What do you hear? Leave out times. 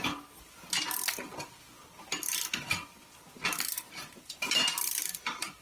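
A Jeep CRD diesel's crankshaft being turned over by hand with a wrench against compression.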